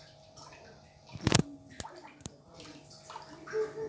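Metal spoon stirring rice simmering in milk in a pot, a soft wet sloshing, with a few sharp clicks of the spoon against the pot, the loudest about one and a half seconds in. The stirring keeps the rice from sticking and burning on the bottom.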